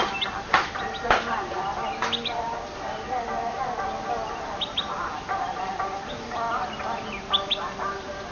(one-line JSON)
{"title": "Nullatanni, Munnar, Kerala, India - dawn Munnar - over the valley 3", "date": "2001-11-06 17:42:00", "description": "dawn Munnar - over the valley part 3. All the Dawn Munnar parts are recorded in one piece, but to cut them in peaces makes it easier to handle.\nMunnar is situated in a lustfull green valley surrounded by tes bushes. Munnar istself is a rather small and friendly town. A pleasant stay is perhaps not garanteed, but most likely.", "latitude": "10.09", "longitude": "77.06", "altitude": "1477", "timezone": "Asia/Kolkata"}